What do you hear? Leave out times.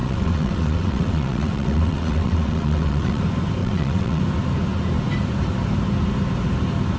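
Steady low rumble of idling vehicle engines picked up by a police car's dashcam.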